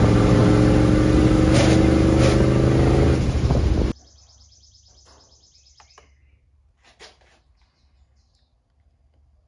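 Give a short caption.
Turbocharged 5.3L V8 of a Chevy Tahoe accelerating hard in a street roll-on test, heard from inside the cabin.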